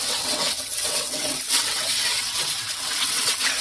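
Water from a garden hose spraying onto a motorcycle in a steady hiss, splashing on its wheels, bodywork and the wet pavement, with a few louder splashes.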